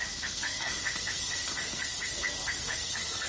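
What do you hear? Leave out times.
A faint animal call.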